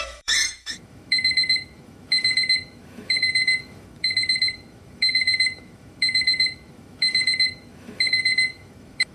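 A woman's scream that cuts off about half a second in, followed by a phone alarm beeping: short runs of quick, high, steady-pitched beeps repeating about once a second, eight times, then stopping abruptly.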